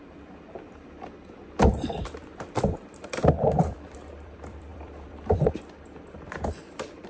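A series of loud, close knocks and bumps, about six over several seconds, with a low handling rumble between them: the phone and its stand being adjusted and knocked right at the microphone.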